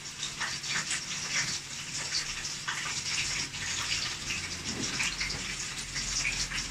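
Food deep-frying in hot oil: a steady sizzle with many small crackles.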